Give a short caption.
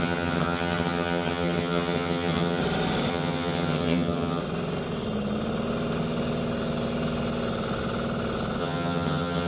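Miniature hand-built V12 engine in a scale model tank running steadily, its speed rising and falling several times.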